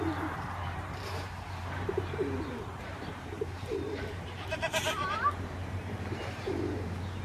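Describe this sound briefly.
Barnyard sounds: goats bleating and a pigeon cooing, with a small child's short vocal sounds over a steady low hum.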